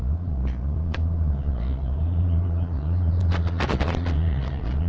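A kitten batting at a round plastic cat toy: a single click about a second in, then a quick run of clicks and rattles about three and a half seconds in, over a steady low hum.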